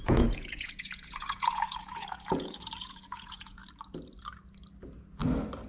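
Water running from the tap of a plastic drinking-water can into a vessel, filling it. A sharp click comes about a third of half a second in and another just before the end.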